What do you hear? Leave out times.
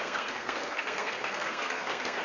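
Audience applauding: long, dense, steady clapping from a room full of people.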